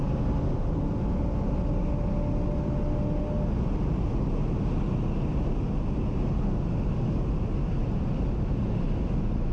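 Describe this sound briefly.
Inside a car cruising at highway speed: a steady, loud roar of road and wind noise under the engine's drone.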